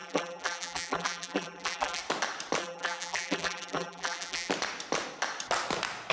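Hand clapping from a few people: sharp separate claps, about four or five a second, fading out near the end.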